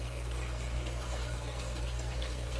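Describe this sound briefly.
Steady low hum with faint trickling and dripping water behind it, with light scattered ticks.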